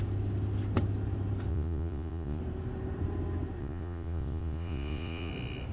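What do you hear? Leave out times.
Car cabin rumble from the engine and road noise while driving, steady and low, with a couple of light clicks.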